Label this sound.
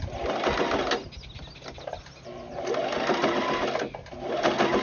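sewing machine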